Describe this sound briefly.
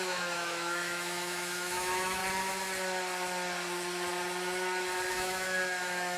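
Random orbital sander running on the plywood boat hull, a steady motor whine whose pitch wavers and dips slightly as the pad is pressed and moved.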